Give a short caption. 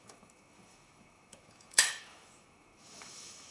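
Light clicks and taps.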